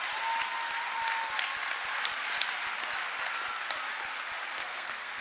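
A large audience applauding and laughing at a joke. The applause slowly dies down.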